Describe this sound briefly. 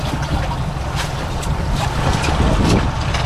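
Steady low rumble of wind buffeting the microphone, with scattered clicks and knocks as salmon and gear are handled on the boat deck.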